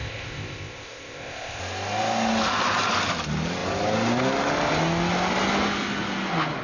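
Second-generation Mazda Demio's 1.5-litre four-cylinder engine revving hard as the car is driven around cones, its note rising and falling with the throttle. A short burst of tyre squeal comes about two and a half seconds in, and the engine note drops shortly before the end and runs on more quietly as the car pulls away.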